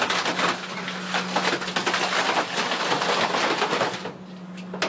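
Dennis Phoenix refuse truck's rear packer blade crushing wooden pallets in the hopper: a dense crackle of splintering wood for about four seconds over the truck's steady hum, then one sharp knock near the end.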